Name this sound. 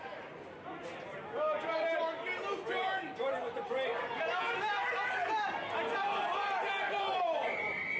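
crowd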